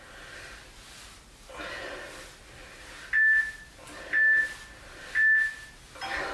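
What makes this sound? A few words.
breathing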